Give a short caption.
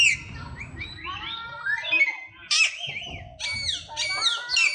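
Mixed aviary birds, parakeets and mynas, calling.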